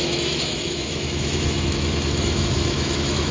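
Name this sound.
tractor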